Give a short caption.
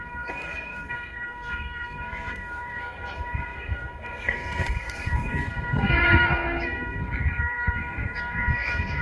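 KiwiRail DXR-class diesel-electric locomotive approaching, its low rumble slowly growing under a steady high whine.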